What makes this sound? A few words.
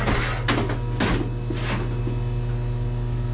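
firewood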